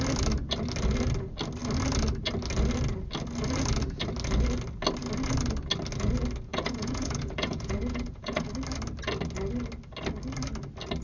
Bivilliers (Orne)
Église St-Pierre
La volée manuelle - mécanisme seul